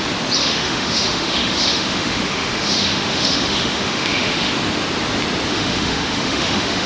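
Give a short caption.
Outdoor city ambience: a steady low city rumble under frequent short bird chirps from the street trees.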